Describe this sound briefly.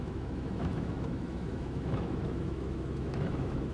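Steady drone of a vehicle driving on a wet highway, heard from inside the cabin: engine and tyre noise with rain and windshield wipers.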